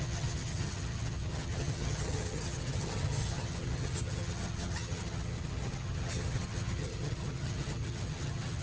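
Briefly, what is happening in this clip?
Freight train of covered hopper cars rolling past: a steady low rumble of steel wheels on the rails, with a few faint clicks.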